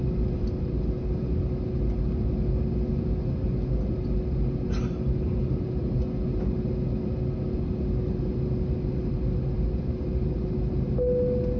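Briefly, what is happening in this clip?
Airbus A321neo cabin noise while taxiing: a steady low rumble from its Pratt & Whitney PW1100G geared turbofans and rolling wheels, with a constant hum throughout.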